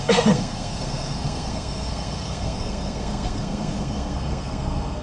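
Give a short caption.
Semi-truck diesel engine running steadily, heard from inside the cab.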